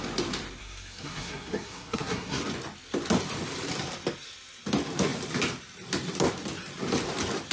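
Lego combat robots clattering and knocking together as they push and grapple, a string of irregular sharp plastic knocks and scrapes against the arena floor and wall.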